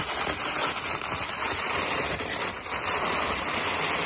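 Gift wrapping crinkling and rustling as an advent package is unwrapped by hand.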